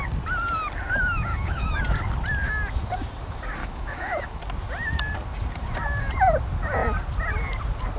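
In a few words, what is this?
puppy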